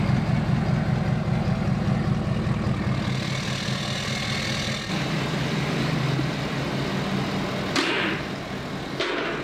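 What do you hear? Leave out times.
The 6.7 L Power Stroke turbo-diesel V8 of a 2019 Ford F-350 idling steadily just after start-up, its fuel system freshly primed after a fuel filter change.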